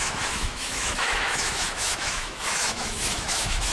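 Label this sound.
blackboard eraser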